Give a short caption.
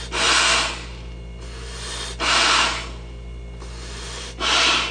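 A person blowing up an inflatable vinyl cooler by mouth.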